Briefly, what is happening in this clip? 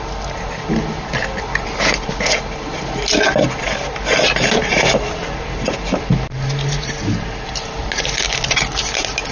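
Thin wooden boards being handled and pressed together into a glued box: light knocks, taps and scrapes of wood on wood and on the tabletop, coming in two clusters.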